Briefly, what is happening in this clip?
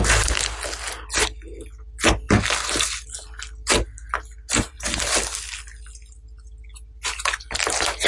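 Hands squishing, stretching and folding a large lump of glossy slime, making wet clicks and crackles. The sound comes in runs.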